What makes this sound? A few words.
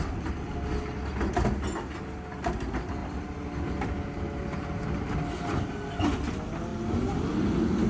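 garbage truck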